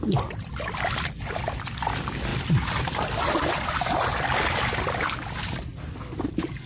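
Hands sloshing and splashing through shallow water and wet straw: irregular small splashes, trickles and rustling crackles.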